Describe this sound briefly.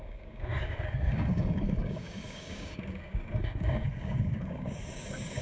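Scuba diver's own breathing heard through an underwater camera housing.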